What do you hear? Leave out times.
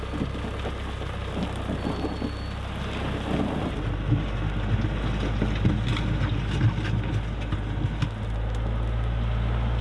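Branson 4820 compact tractor's diesel engine running while its front-loader bucket pours gravel and dirt onto a buried drum, stones clattering down in a dense rush.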